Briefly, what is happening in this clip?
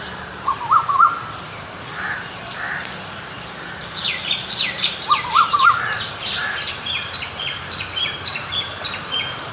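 Morning birds calling over a faint steady background.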